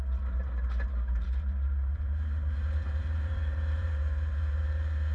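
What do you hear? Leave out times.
Rally car's engine running at low revs as the car rolls slowly, heard inside the stripped, roll-caged cabin as a loud, steady low drone.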